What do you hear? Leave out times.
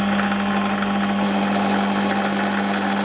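Small benchtop metal lathe running steadily, its motor humming, while a twist drill in the tailstock bores out a phosphor bronze bush.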